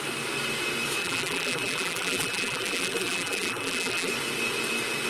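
Stand mixer running steadily as it whips an egg white protein powder and water mixture toward stiff peaks: a constant motor whir with a steady high whine. Parchment paper crinkles faintly a few times as it is pressed into a metal loaf pan.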